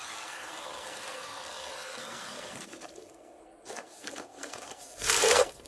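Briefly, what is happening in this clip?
Mora hand ice auger cutting into lake ice as its crank is turned, a steady scraping grind of the blades against ice.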